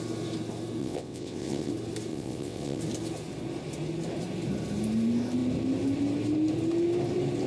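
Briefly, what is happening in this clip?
Interior sound of a Keihan 8000-series electric train: a steady hum of the running gear, with a few short knocks.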